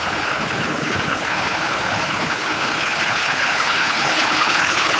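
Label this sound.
machinery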